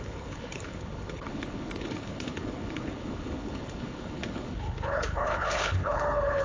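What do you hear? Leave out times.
Scattered sharp snaps and clicks as leafy greens are picked off their stems by hand.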